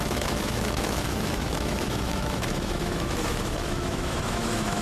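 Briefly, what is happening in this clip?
Rotax 125 cc DD2 two-stroke kart engine driving hard, its pitch climbing as it accelerates and dropping as it eases off, over and over.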